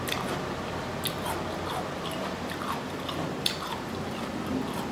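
Close-miked chewing of a mouthful of nachos, with a few short, sharp crunchy clicks scattered through it.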